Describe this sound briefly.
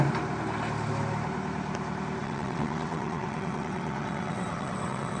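2009 Case 580M Series 2 backhoe loader's diesel engine running steadily.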